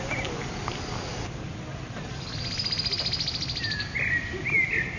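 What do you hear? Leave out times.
Outdoor ambience: a steady low rumble with a few short bird chirps.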